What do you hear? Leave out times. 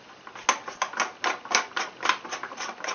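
Adjustable buttstock of a Cyma CM.702 airsoft sniper rifle clicking as it is adjusted.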